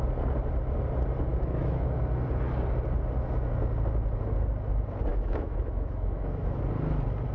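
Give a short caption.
Honda Vario 160 scooter's single-cylinder four-stroke engine running steadily under way, heard from on board with road noise.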